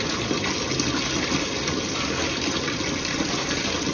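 Steaks frying in a pan, a steady sizzle with fine crackle throughout.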